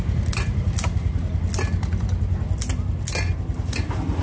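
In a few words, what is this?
scissors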